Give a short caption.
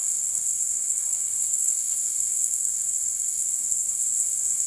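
Steady high-pitched chorus of insects droning without a break.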